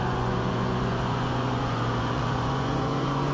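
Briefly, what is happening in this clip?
A racing Volkswagen Beetle's air-cooled flat-four engine heard from inside the car's cabin under hard acceleration.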